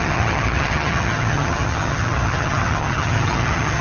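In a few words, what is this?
SUV engine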